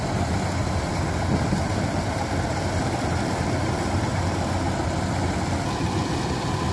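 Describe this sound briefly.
Tracked rice combine harvester, the '95' model, running steadily as it works the paddy.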